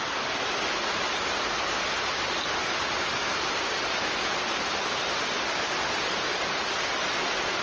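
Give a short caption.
Steady outdoor ambience in a forested gorge: an even rushing hiss that never changes.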